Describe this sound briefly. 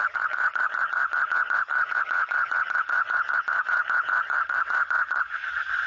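Asian common toad (Duttaphrynus melanostictus) giving its long trilling call, a fast, even string of pulses, the male's mating call with the throat sac inflated.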